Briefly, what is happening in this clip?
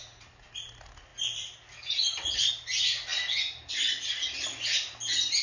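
Lovebirds chattering: rapid, high-pitched squawks and chirps that run almost without a break.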